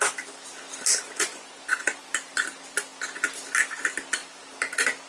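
Irregular sharp plastic clicks and knocks, about a dozen, as a small plug-in tester is pushed into and pulled out of the sockets of a six-outlet power strip one after another.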